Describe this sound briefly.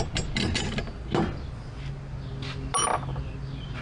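Steel log-clamp parts (cam, clamp dog, hex bolts and nuts) being handled, taken apart and set down on a plywood bench, making scattered metal clinks and knocks.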